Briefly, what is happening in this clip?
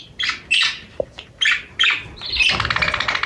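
Budgerigars chirping and chattering: many short, high calls in quick runs.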